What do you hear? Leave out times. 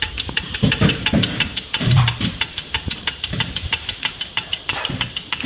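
Sunnytech LT001 low-temperature Stirling engine running on the heat of a cup of hot water.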